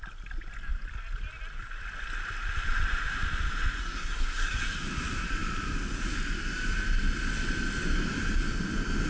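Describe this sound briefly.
Water rushing and spraying past a wakeboard being towed across a lake, with wind buffeting the action camera's microphone.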